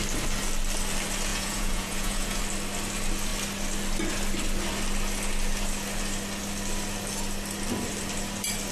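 Clarified butter sizzling steadily in a hot pan of seared scallops. Near the end come a couple of sharp clicks of the fork.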